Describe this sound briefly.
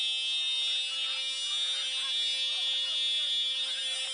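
A steady high-pitched electrical buzz with many overtones runs unbroken throughout, under the voices of several people talking.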